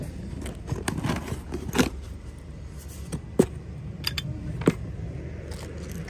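Small items being handled on a sale table: rustling with four sharp clinks and knocks over about four seconds, the loudest about one and a half and three and a half seconds in.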